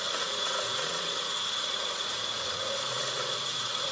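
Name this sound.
lathe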